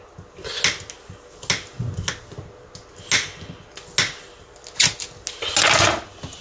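Kitchen knife cutting slices off a block of cheese, the blade knocking on the countertop at the end of each cut, about once a second. A louder, longer clatter about six seconds in as the knife is set down on the counter.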